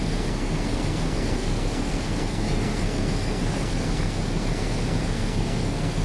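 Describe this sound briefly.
Lässer MD5 schiffli embroidery machine running at about 400 rpm.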